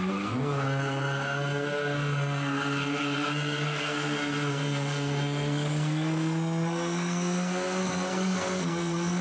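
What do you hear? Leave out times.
Lada saloon doing a burnout and donuts: the engine is held at high revs while the rear tyres spin and squeal.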